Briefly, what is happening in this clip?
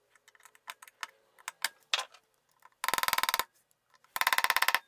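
Hand tools reassembling the metal case of an Aracom PRX150-DAG attenuator: screws and tools clink and knock against the case.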